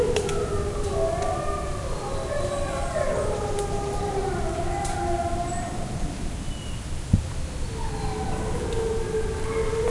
Wolfes howl howling Wolf Pack heulen
Pack, Wolf, Wolfsrudel, Wolves, howl, howling